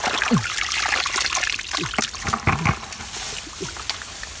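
Hands scooping and working thick wet mud in a perforated plastic basket: irregular squelches, slaps and small splashes, with watery trickling as the slurry drains.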